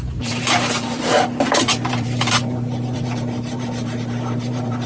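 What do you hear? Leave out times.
Drawing strokes scratching and rubbing across paper on an easel.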